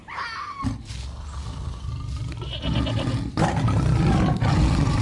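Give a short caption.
Tiger growling and roaring.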